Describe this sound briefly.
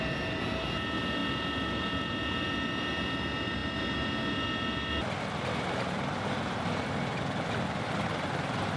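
CH-53E Super Stallion helicopter in flight, heard from inside the cabin: a steady high turbine whine from its three turboshaft engines over a dense rotor and gearbox rumble.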